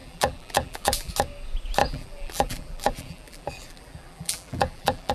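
Chef's knife slicing garlic cloves, its blade knocking on a wooden chopping board at about four strokes a second. The chopping pauses about three seconds in and starts again near the end.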